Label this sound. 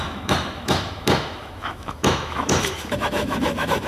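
hand saw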